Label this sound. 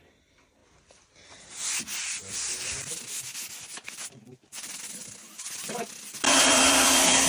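hair dryer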